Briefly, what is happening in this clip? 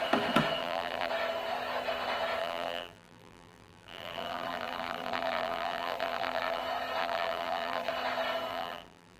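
Toy Klein Miele washing machine's small electric motor turning the drum in short reverse tumbles.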